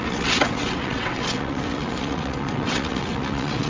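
A few soft rustles of a cloth drawstring pouch being handled and opened by hand, over a steady low hum.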